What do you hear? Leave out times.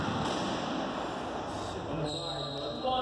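Squash rally: the ball struck repeatedly by rackets and smacking off the court walls, with short high squeaks of players' shoes on the court floor.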